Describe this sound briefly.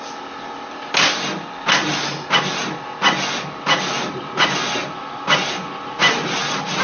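Canon Pixma TS3429 inkjet printer making a colour copy.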